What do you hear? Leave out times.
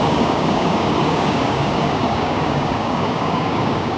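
Heavy city traffic on a multi-lane road: a steady, loud roar of car, van and bus engines and tyres, with engines rising in pitch now and then as vehicles pull away.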